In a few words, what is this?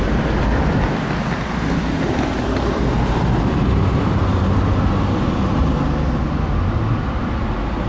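traffic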